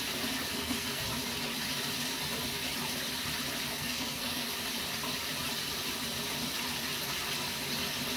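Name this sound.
water tap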